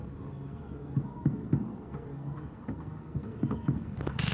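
Knocks and bumps on a wooden canoe hull as people move about in it, over the steady low hum of a boat motor running. About four seconds in, a louder hissing noise starts suddenly.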